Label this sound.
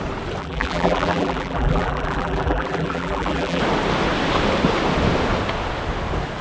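waves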